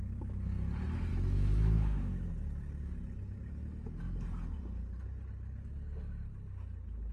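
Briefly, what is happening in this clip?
Old solid-axle Toyota Hilux 4x4's engine working under load as the truck crawls over rock steps.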